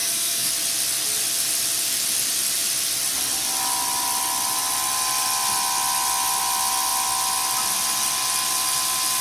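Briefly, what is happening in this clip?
A CNC milling machine's spindle runs as an end mill cuts linen phenolic, giving a steady machining noise with a hiss.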